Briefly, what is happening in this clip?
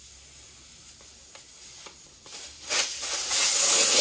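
Air rushing out of a motorcycle's knobby rear tire through its open valve stem as the tire deflates: a few faint clicks.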